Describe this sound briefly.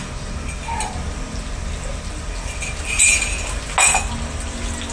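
Butter melting in a steel wok over a gas flame, faintly, broken by a few sharp metallic clinks and pops.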